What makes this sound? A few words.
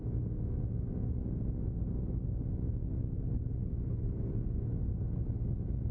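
motorcycle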